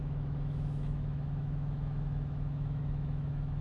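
Idling diesel engine: a steady low drone with a strong hum that does not change.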